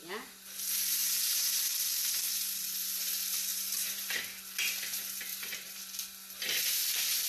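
Food sizzling in oil in a shallow frying pan while a spatula stirs and presses it, with a few sharp spatula knocks against the pan. The sizzle swells about half a second in and again near the end.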